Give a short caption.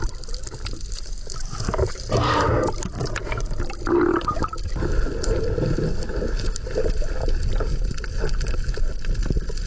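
Water sloshing and gurgling around a camera held underwater, coming in uneven surges for most of the time.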